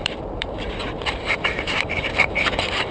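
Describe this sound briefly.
Handling noise right at the GoPro: a scattered run of sharp clicks and scrapes as a hand touches and repositions the camera.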